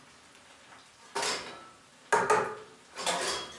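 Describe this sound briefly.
Dishes and crockery clattering at a kitchen sink as they are handled and washed.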